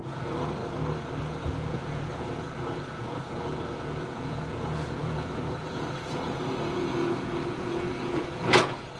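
A soba-dough rolling machine runs steadily with a low hum as it presses buckwheat dough into a sheet between its rollers. A single sharp knock comes near the end.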